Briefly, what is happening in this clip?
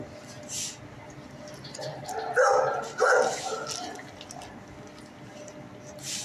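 A dog barking.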